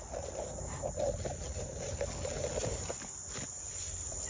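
A small kitten mewing faintly from under leafy roadside plants, with leaves and stems rustling as they are pushed aside, over a steady high hiss.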